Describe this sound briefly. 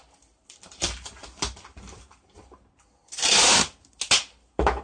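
Packing tape pulled off the roll again and again in loud rasping strips, about eight pulls, with rustling as it is smoothed onto a cardboard box and a few dull thumps on the box.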